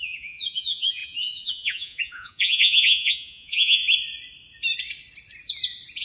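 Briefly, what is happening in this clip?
Small birds chirping and warbling in a dense, high twitter of quick chirps and buzzy trills.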